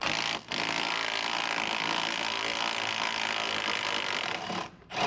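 Compact cordless impact wrench running on an 18 mm strut-to-knuckle bolt: a short burst, then about four seconds of steady running, then another short burst near the end. It is breaking loose a Loctited, corroded bolt.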